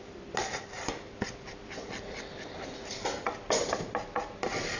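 Spreader blade scraping and tapping on a mixing board as body filler, a mix of fibreglass and universal filler, is worked together: irregular soft scrapes with scattered sharp clicks.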